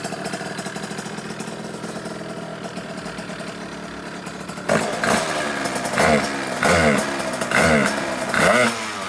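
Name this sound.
scooter engine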